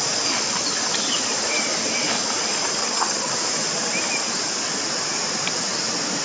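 Steady, high-pitched drone of insects, with a few faint short chirps over it.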